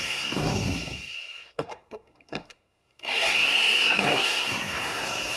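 Electric drill with a screwdriver bit driving wood screws into a plywood jig base, its motor whine rising and falling in pitch as the screw bites. One run stops about a second in, a few light clicks follow, then a second run of about three seconds, and another starts at the very end.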